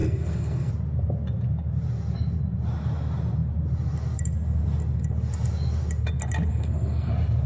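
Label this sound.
coffee grinder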